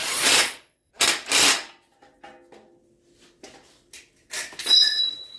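Cordless impact driver run in two short bursts, driving a bolt through a steel control-arm bracket, followed by small metallic clicks. About four seconds in comes a sharp metal clang, the loudest sound, ringing on for over a second.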